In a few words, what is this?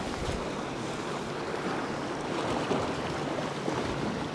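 sea waves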